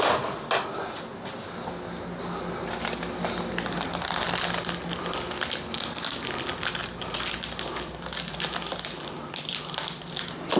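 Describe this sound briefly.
Rustling, crinkling and scraping of hands-on work on wiring.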